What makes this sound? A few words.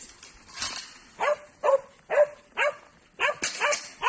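dog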